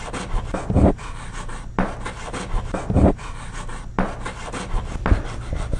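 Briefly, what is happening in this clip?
Chalk on a chalkboard.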